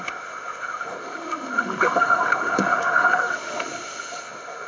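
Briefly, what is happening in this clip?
Scuba regulator exhaust heard underwater.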